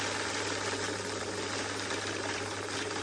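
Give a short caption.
Pioneer Eco 805 banknote counting machine feeding a stack of notes through at speed: a steady rapid rustle of paper over a low motor hum.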